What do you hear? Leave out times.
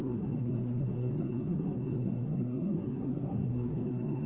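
Rolls-Royce Tay turbofan of a Fokker 70 running steadily in flight, heard inside the cabin: an even low roar with a thin, steady high whine over it.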